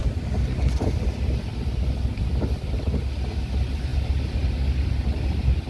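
A pick-up truck driving along a rough dirt track: steady low engine and road rumble, with wind buffeting the microphone and a few light knocks from bumps.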